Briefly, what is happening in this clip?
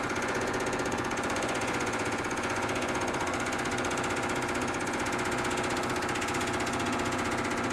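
Whiting Quickwork power hammer running, its ram hammering a sheet-metal panel between the dies.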